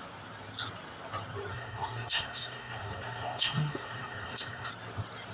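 Close-up eating sounds: about five sharp clicks and smacks while chewing grilled chicken, the loudest about two seconds in, over a steady high-pitched whine.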